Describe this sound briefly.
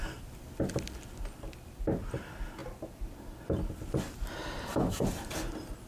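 Scattered light knocks and clicks of small objects being handled and set down, about ten in all, with soft rustling between them.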